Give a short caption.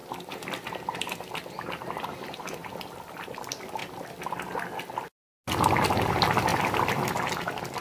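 Chicken and potato curry simmering in a metal pan, the thick gravy bubbling and popping in a steady run of small plops.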